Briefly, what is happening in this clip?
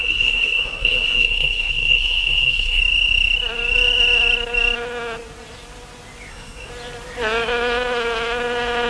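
A buzzing, insect-like drone.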